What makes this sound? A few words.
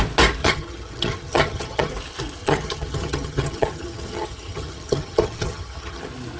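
spatula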